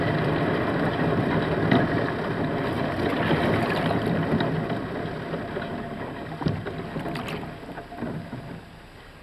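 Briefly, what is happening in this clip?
Canoe being paddled.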